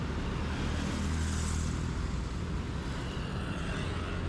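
Road traffic at a busy city intersection: cars and motorbikes passing, with a steady engine and tyre rumble. It swells as a vehicle passes close, about a second in.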